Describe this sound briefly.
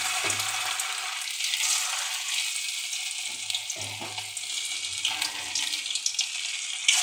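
Marinated chicken pieces deep-frying in hot oil in an aluminium kadai: a steady, dense sizzle, with a few sharp crackles as more pieces are dropped in by hand.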